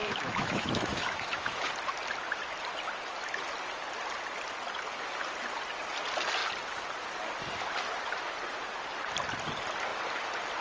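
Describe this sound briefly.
Steady rush of a shallow, fast-flowing river's current over riffles.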